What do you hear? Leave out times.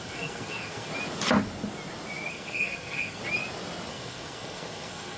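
Eight sharp, loud knocks or chops at irregular intervals, over a constant background of short high chirps in repeated bouts.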